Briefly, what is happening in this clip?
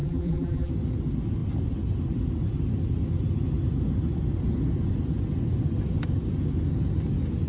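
Steady low rumble of an airliner cabin on final approach.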